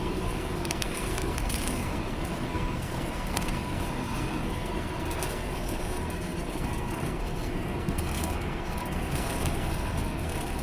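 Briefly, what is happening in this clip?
Cabin noise of an express coach at highway speed: steady engine drone and tyre roar, with light jangling rattles from the cabin.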